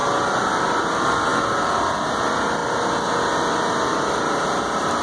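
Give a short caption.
Big 100-ton split-system air-conditioning compressors running in their machine room.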